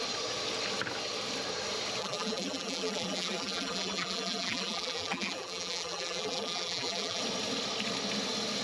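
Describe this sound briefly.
Kitchen tap running steadily into a stainless steel sink, the water splashing over gloved hands wringing a cloth under the stream.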